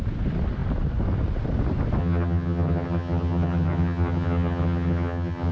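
Wind buffeting the microphone during a fast downhill ski run, over a steady hiss and scrape of skis sliding on snow. Two sharper edge scrapes come near the end.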